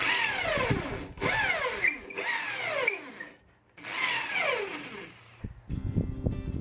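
Electric hand drill boring into a wooden tabletop in four short bursts on the trigger, its whine falling in pitch within each burst.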